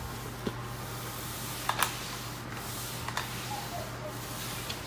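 A few scattered clicks and taps from a puppy's claws on a hard plank floor, the loudest pair about one and a half seconds in, over a faint steady hum.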